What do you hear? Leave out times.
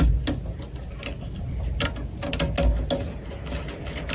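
Irregular light clicks and ticks of a small precision screwdriver and wire ends being worked into a circuit board's screw terminal block, over a low rumble.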